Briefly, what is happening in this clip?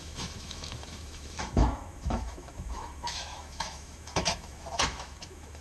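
Velcro on a pop-up camper's canvas tent flap being ripped open and pressed, with canvas rustling.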